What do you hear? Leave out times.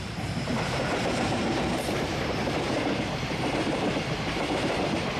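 A Japanese level-crossing warning bell rings in a steady repeating pattern as a JR Freight EF210 electric locomotive and its long container freight train approach.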